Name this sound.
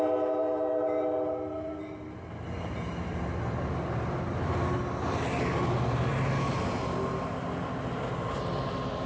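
train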